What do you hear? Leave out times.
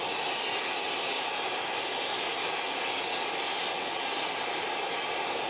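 Oxy-fuel gas torch burning with a steady hissing rush, its flame heating the steel steering arm of a Ford drop-axle spindle so the arm can be bent.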